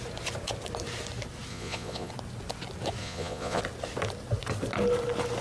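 A group of rats feeding in a cage: irregular crunching and light pattering clicks, with one sharper, louder click about four and a half seconds in.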